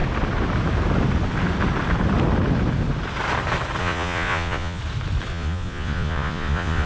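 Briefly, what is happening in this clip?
Wind buffeting an action camera's microphone during a fast ski descent, with skis scraping over packed, rutted piste snow. The sound is continuous, swelling and easing as speed and turns change.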